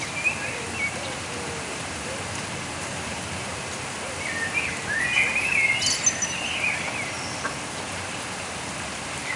This is the sound of the wood pigeons and the blackbirds singing their hearts out in the rain. Not sure why, but Blackbirds in particular seem to really love the rain.